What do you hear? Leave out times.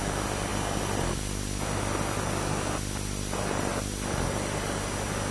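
Steady hiss and low electrical hum from an old analogue videotape recording, with no other sound.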